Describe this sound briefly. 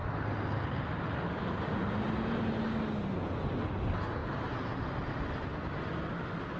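Heavy trucks driving off.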